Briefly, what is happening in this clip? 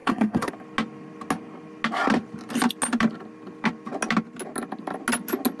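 Steel press sleeves and cups from a bush removal kit clinking and knocking together as they are handled and tried against a control arm's ball joint: many sharp, irregular metallic clinks.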